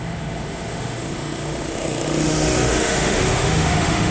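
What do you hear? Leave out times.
Street-stall background of steady hum and traffic noise.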